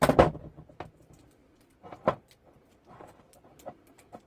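Handling noises on a wooden workbench: a metal utility knife clatters down about a quarter of a second in, a knock follows about two seconds in, then small clicks and taps as a plastic-wrapped lithium-ion battery pack is turned over in the hands.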